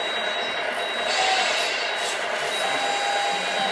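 Small electric motors of a radio-controlled CAT 324D excavator model whining as its boom and bucket move, the whine coming and going in short stretches.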